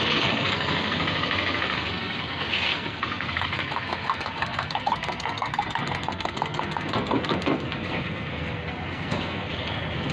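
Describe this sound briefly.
A spoon beating eggs in a small steel cup.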